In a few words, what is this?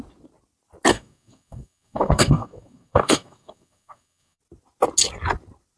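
human breathing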